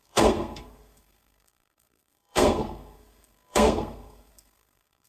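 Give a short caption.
Five 9mm pistol shots from a Browning Hi-Power, each a sharp crack with a short echoing tail from an indoor range.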